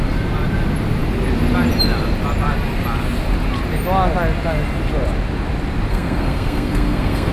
Walking on the road, Follow the footsteps, Traffic Sound, Various shops voices
Taipei City, Taiwan, 11 April 2014